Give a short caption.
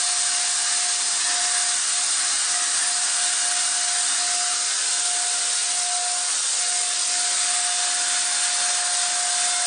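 Handheld Wagner 150 electric paint sprayer running continuously as it sprays screen paint: a steady rush of air with a constant whine.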